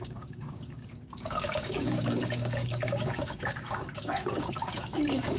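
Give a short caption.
Water from a small pump-fed vivarium waterfall falling into its glass basin, trickling and splashing unevenly.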